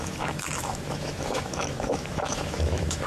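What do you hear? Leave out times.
Close-miked biting and chewing of pizza and saucy boneless fried chicken.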